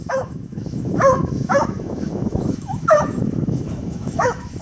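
Dogs giving short, high-pitched excited yips and whines, about six calls, over a steady low rumble; the excitement of dogs greeting their owner coming home.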